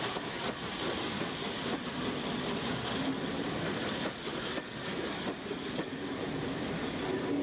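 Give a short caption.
A passenger train of MK1 and MK2 coaches rolling slowly past, its wheels clicking steadily over the rail joints.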